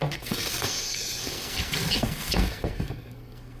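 A cardboard shoebox being opened and tissue paper rustling as shoes are unpacked, with a run of small knocks and crinkles from the handling. The loudest is a thump about two and a half seconds in.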